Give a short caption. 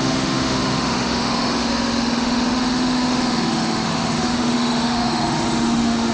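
Hotpoint WMFUG742 washing machine's drum spinning down after a spin, the smooth-sounding motor's whine falling slowly in pitch as the level eases off. Under it is a low hum that swells and fades from the slightly unbalanced load.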